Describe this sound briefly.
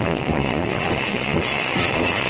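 Passenger train running along the track, heard from an open carriage window.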